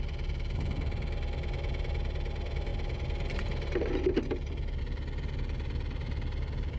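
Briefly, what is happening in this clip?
A steady mechanical hum, like a small motor running, over a constant low rumble.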